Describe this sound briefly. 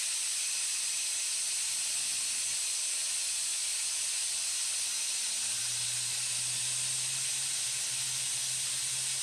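Compressed air jetting through the nozzle into a home-built five-disc Tesla turbine.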